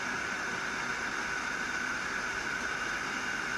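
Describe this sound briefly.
Loud, steady whir of a Black+Decker countertop blender running continuously at one speed, blending pineapple peel, ginger and green pepper in water.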